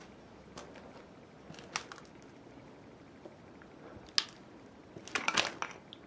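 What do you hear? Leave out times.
Footsteps crunching underfoot: a few scattered steps.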